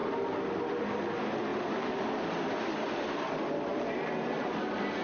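Dirt-track race trucks going round the oval, several engines running together in a loud, steady drone.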